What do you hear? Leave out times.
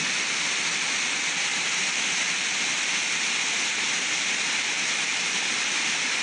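Waterfall pouring over a rock ledge: a steady, hissing rush of falling water at an even level.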